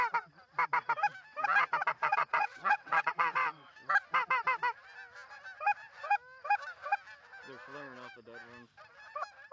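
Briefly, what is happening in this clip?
A flock of Canada geese honking.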